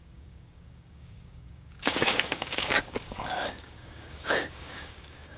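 Rustling and crinkling handling noise of winter clothing and small ice-fishing rods being grabbed and worked by hand. It starts suddenly about one and a half seconds in and comes in several rough bursts, with a sharp click near the middle.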